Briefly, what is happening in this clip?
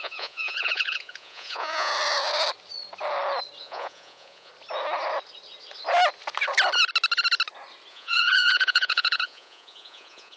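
Long-eared owl giving its terrified distress call while attacked by a goshawk.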